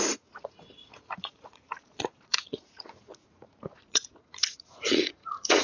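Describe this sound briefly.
Close-miked eating of sticky glazed cola chicken wings: biting, wet chewing and smacking, heard as many quick clicks. There are a few longer, louder noisy spells.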